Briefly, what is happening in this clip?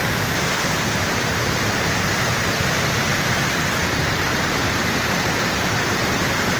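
White water of a mountain stream rushing and splashing over boulders in a cascade: a steady, unbroken rush of water.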